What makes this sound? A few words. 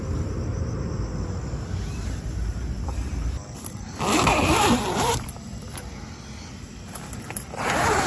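zipper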